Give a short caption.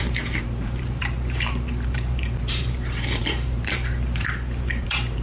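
Close-up eating sounds of a man biting into and chewing a sauce-covered piece of chicken: irregular wet smacks and clicks.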